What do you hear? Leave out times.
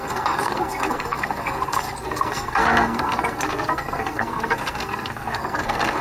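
Hand-cranked cable winch on a homemade water-well drill rig, its ratchet pawl rattling and clicking as the crank is worked.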